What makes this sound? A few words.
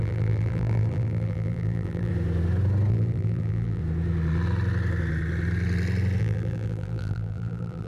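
car engine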